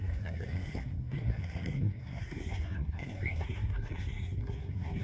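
Steady low rumble of wind and shallow seawater lapping around the shore flats.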